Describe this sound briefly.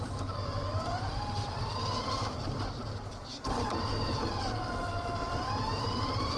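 Motor of a model Mercedes vehicle running as it drives, a whine over a low hum that rises and falls in pitch with its speed.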